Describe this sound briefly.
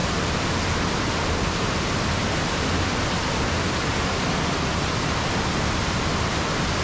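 Waterfall pouring over a rock ledge onto the rocks and pool below: a loud, steady rush of falling water with no let-up.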